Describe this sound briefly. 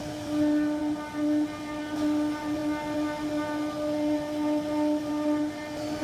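CNC router spindle carving wood.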